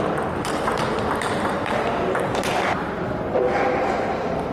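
Table tennis rally: the celluloid-type ball is struck by rubber-faced rackets and bounces on the table. This gives a rapid string of sharp clicks, about two a second, in the first three seconds, with a few more near the end.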